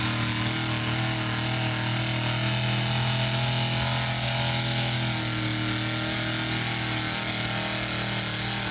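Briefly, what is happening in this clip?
Street-class gas pickup truck's engine working hard under load as it pulls a weight-transfer sled.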